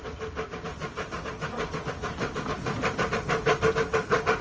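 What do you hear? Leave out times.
A small 2 ft gauge steam locomotive working a passenger train as it approaches and passes.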